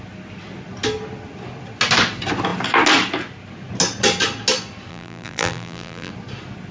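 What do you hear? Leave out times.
Metal clinks and clatter of a steel rule being laid on and moved against steel cable tray held in a vise.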